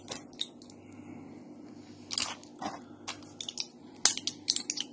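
Foil blister pack of capsules being handled and pressed: a run of sharp crinkles and clicks, sparse at first and coming thick and fast from about halfway.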